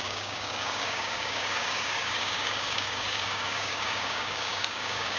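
Cubes of beef sizzling steadily in a frying pan as they release their juice, with a steady low hum underneath.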